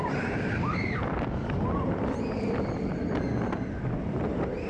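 Expedition Everest roller coaster train rolling through a dark tunnel, a steady rumble and rush of air, with short high squeals that rise and fall over it every second or so.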